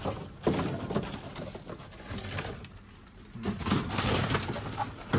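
Cardboard boxes and brown packing paper being shoved aside and lifted by gloved hands, in uneven bursts of rustling and crinkling, with a quieter stretch about halfway through.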